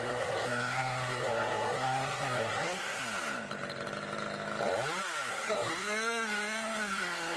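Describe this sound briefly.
Husqvarna T540 top-handle chainsaw running at high speed, cutting into a log.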